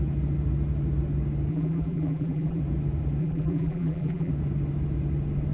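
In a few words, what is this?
jet engine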